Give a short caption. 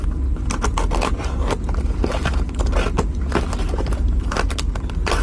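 A plastic-wrapped cardboard parcel being slit open with a box cutter and unwrapped: the clear plastic wrap and tape tear and crackle in a dense run of sharp crackles.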